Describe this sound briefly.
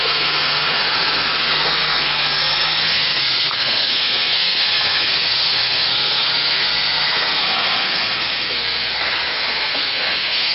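Steady high-pitched hiss of a tropical forest insect chorus.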